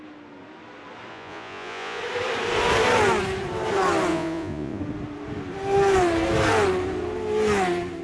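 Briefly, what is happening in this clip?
Racing superbikes passing one after another, about ten in all, some close together in pairs and threes. Each engine note rises as the bike accelerates hard out of the bend and drops as it goes by.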